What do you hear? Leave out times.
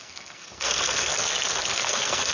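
Water running from a plastic pipe and splashing onto rocks, a steady trickling flow.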